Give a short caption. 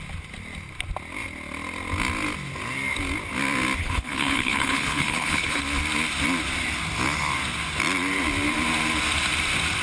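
Kawasaki KX450F four-stroke single-cylinder motocross engine revving hard, its pitch rising and falling again and again as the throttle is opened and closed.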